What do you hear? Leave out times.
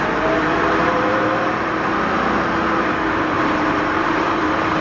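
Running sound inside a Mitsubishi Fuso Rosa minibus, with its diesel engine and drivetrain pulling away.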